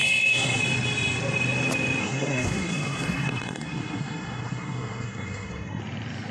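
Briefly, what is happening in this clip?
Street traffic rumble from passing vehicles.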